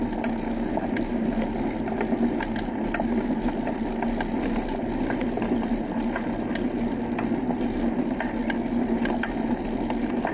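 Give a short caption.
Steady running rumble of a small vehicle travelling along a brick-paved path, with a constant low hum and many small rattles and clicks.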